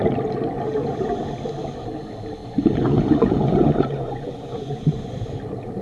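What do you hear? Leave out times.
Scuba regulator breathing underwater: a short hiss on each inhale.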